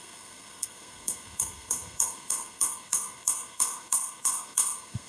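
Steel hammer driving a nail into a wooden crossbar: about a dozen quick, evenly spaced strikes, roughly three a second, each with a short metallic ring, then one dull knock near the end.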